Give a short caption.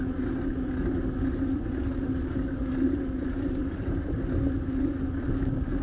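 Steady rumble of wind and road noise while riding a bicycle, with a constant low hum underneath.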